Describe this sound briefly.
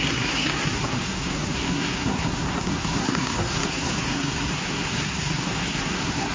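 Motorcycle engine running steadily at cruising speed, mixed with rough wind rumble on the microphone.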